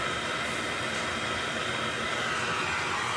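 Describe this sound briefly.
Plumber's gas torch burning steadily while heating a copper pipe joint for soldering, a continuous rushing noise of the flame.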